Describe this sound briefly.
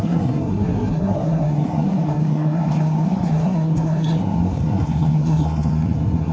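Inside a NABI 45C-LFW city bus under way: steady engine drone and road noise, with a whine that slowly rises and falls in pitch as the bus changes speed. Light rattles and ticks come from the cabin now and then.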